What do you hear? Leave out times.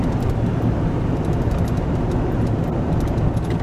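Steady drone of a vehicle's engine and tyres on the road, heard from inside the cab while driving along.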